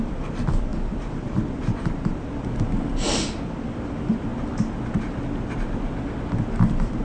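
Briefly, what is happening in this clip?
Stylus writing on a tablet: faint irregular taps and scratches of the pen tip as handwriting is drawn.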